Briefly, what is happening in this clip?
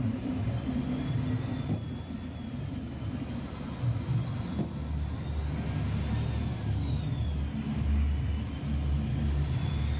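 Congested road traffic: vehicle engines running with a heavy low rumble and car horns tooting.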